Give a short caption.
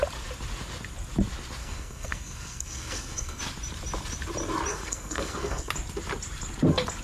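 Metal spoon scraping and tapping as chili satay is spooned out of a jar into a pot of broth.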